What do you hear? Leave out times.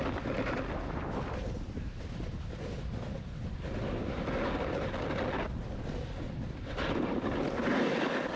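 Wind buffeting a GoPro's microphone during a ski run downhill, a steady low rumble, with the hiss and scrape of skis on packed snow swelling and fading with each turn.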